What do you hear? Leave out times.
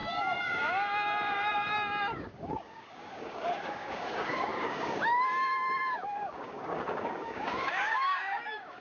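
Riders on the Big Thunder Mountain Railroad coaster screaming and whooping while the train runs.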